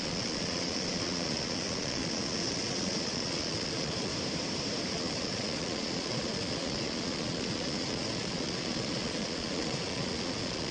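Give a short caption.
Floodwater rushing over rock rapids in a swollen, muddy stream: a steady, unbroken rush of water.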